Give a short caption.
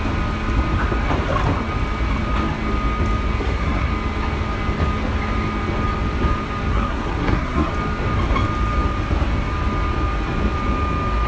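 JR Shikoku 121 series electric train running, heard from inside the car: a continuous low rumble with a steady high tone over it and a few rail-joint clacks.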